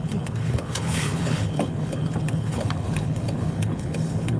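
Car interior: the low hum of the engine and road under a steady ticking of the turn-signal indicator, about two and a half ticks a second.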